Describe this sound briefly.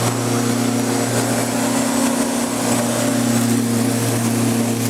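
Gardena PowerMax 32E corded electric lawn mower running and cutting grass: a steady motor and blade hum.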